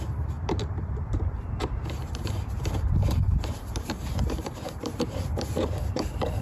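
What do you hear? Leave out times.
Screwdriver turning the screw of a worm-drive hose clamp on a car's rubber air intake duct, tightening it to reseal the duct after an air filter change.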